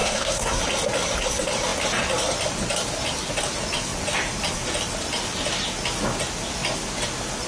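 Homemade Stirling engine running, its mechanism ticking a few times a second. The ticks grow fainter and slower as the engine slows.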